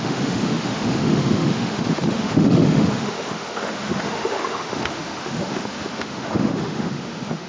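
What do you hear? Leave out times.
Wind buffeting the microphone over choppy water lapping and splashing around an inflatable boat.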